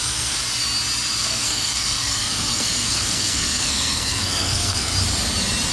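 Cordless drill with a paddle mixing bit running steadily, stirring a barrel of liquid clay slip. A high motor whine that wavers a little in pitch.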